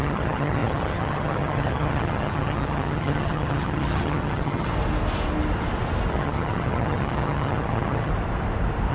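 Electric brushless motor and 8-inch propeller of a small RC 3D foam plane buzzing faintly overhead, its high whine rising and falling in pitch as the throttle changes, over a steady low rumble of background noise.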